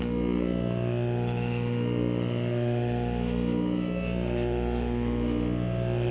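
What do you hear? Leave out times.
A steady, unchanging low hum with many overtones, like an electrical or motor drone.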